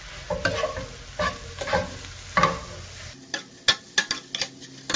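Metal spatula and tongs scraping and tapping against a skillet as a bitter melon and egg stir-fry is tossed, over a light sizzle of frying. The strokes come quicker about three seconds in.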